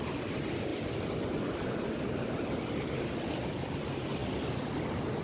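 Fast mountain river rushing over boulders: a loud, steady whitewater rush.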